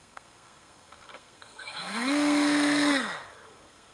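Electric motor and propeller of an RC model plane briefly run up. A whine rises about two seconds in, holds a steady pitch for about a second, then falls away as the propeller winds down.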